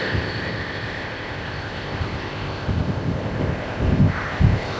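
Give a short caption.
Avro RJ100's four Honeywell LF507 turbofans running at low taxi power as the airliner taxis, a steady jet whine over a low hum.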